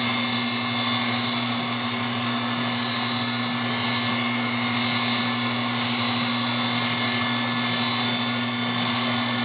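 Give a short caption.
Surface grinder wet-grinding a steel ball-nut shim spacer on its magnetic chuck: a steady low motor hum under the high, even whine of the abrasive wheel on the steel.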